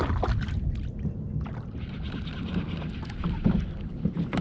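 Scattered small knocks and clicks of handling aboard a plastic fishing kayak, with wind rumbling on the microphone; one sharper knock near the end.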